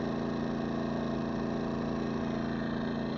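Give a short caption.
An engine running steadily at idle: an even drone with a constant pitch and no change in speed.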